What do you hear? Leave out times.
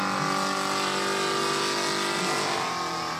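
Multi-cylinder engine of a large radio-controlled Salmson 2A2 scale biplane in flight, a steady drone that fades gradually as the plane flies away.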